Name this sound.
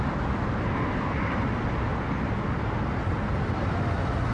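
traffic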